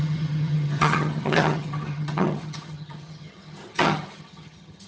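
Clunks and knocks from the engine and its fittings being shifted by hand in the engine bay, the loudest about a second in and about four seconds in. A steady low hum runs under them and stops about two and a half seconds in.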